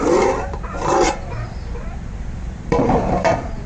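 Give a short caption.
Aluminium lid knocking and scraping against a large aluminium cooking pot as it is lifted off, with several sharp metal clanks spread through.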